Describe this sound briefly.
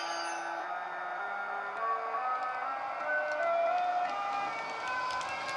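Sound decoder in a model ÖBB Taurus electric locomotive playing the Taurus traction sound as the train pulls away.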